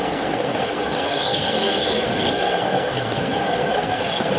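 Steady high insect trill with a constant hum of background noise. A few quick, falling bird chirps and a short whistle come about one to two and a half seconds in.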